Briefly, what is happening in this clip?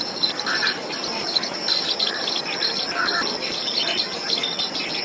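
Outdoor ambience of a steady, high-pitched insect chorus.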